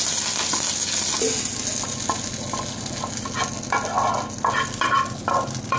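Tempering of mustard seeds, dried red chillies and curry leaves sizzling in hot oil in a pan, the sizzle fading over the first couple of seconds. Then a few sharp metal clinks and scrapes of pan and utensil as the hot tempering is poured over coconut chutney in a steel bowl.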